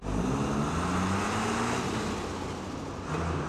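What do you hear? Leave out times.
City street traffic and trams.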